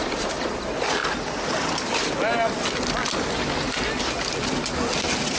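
Film soundtrack played over a hall's speakers: a soldier reloading a muzzle-loading musket, with a sharp click right at the start, another about three and a half seconds in, and a few fainter clicks between. Faint voices murmur in the background.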